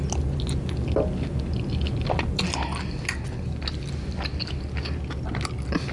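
A person chewing a mouthful of Cajun fettuccine pasta: soft, wet mouth clicks and smacks at irregular intervals.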